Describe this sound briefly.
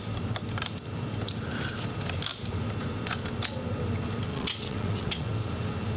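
Small clicks and rattles of hand handling as a cooling fan is lifted out of a Dell Precision 5520 laptop's chassis, with scattered sharp ticks throughout, over a steady low hum.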